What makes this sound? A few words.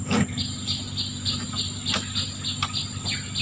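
insect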